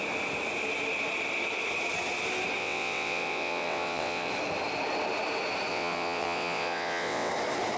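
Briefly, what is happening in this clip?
JR East E235 series electric train starting off and accelerating from a station. Its traction inverter and motors give a steady electric tone while it stands.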